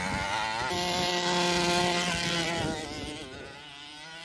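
Petrol two-stroke engine of a large-scale RC monster truck revving up and running at speed as the truck drives off across grass, its carburettor just leaned out half a turn. The note fades from about three seconds in as the truck moves away.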